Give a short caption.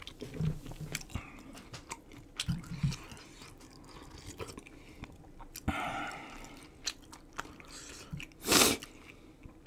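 Close-miked chewing and eating of rice cake and dumpling soup: wet mouth clicks and chewing throughout.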